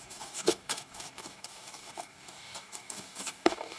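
Small wire brush scrubbing a steel brake caliper mounting bracket, an irregular scratchy rasping of short strokes broken by a few sharp knocks of metal against metal.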